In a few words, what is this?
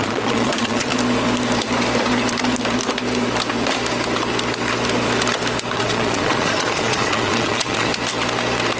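log splitter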